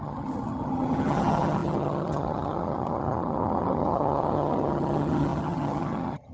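A car passing by, its road noise swelling about one and a half seconds in and holding steady before cutting off suddenly near the end.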